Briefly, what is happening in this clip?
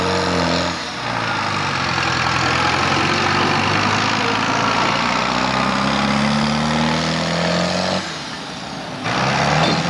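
Tractor-pull tractor's diesel engine running at full load as it drags a weight-transfer sled.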